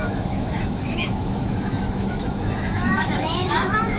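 Steady running rumble of a driverless metro train heard inside the front car, with a brief tone dipping in pitch at the start. A child's voice comes in near the end.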